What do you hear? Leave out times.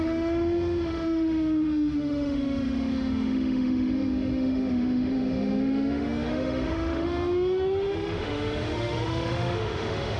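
Onboard sound of a 2007 Honda CBR600RR's inline-four engine on track.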